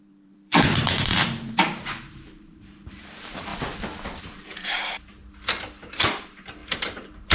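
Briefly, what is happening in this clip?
Electric welder tacking steel in short bursts of arc crackle.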